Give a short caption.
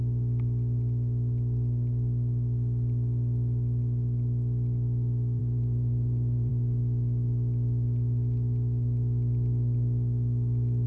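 Steady low electrical hum with evenly spaced overtones, unchanging throughout.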